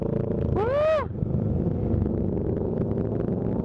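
Motorcycle engine running steadily while riding. About a second in, a brief loud pitched sound rises and then falls over it.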